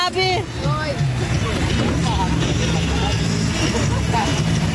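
Small caterpillar roller coaster train running along its track, a loud, steady low rumble. Short voices cry out at about half a second to a second in.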